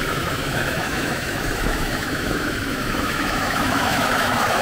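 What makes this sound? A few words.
creek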